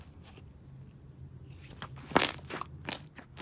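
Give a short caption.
Red Icee slime squeezed, pressed and stretched by hand, giving off sizzly, irregular crackles and pops.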